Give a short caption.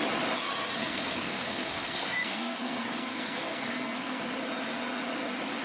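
Table saw running and cutting narrow strips of wood fed through by hand. The sound of the cut changes several times as pieces go through the blade.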